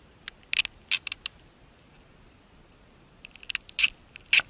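Crinkling and crackling of plastic wrapping and tape on a wrapped package being handled: a quick run of sharp crackles about a second in and another around four seconds in, the loudest near the end.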